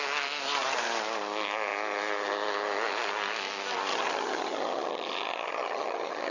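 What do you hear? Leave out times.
A-class flash steam tethered model hydroplane running flat out.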